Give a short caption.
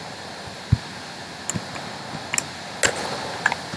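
Computer keyboard keys being typed on.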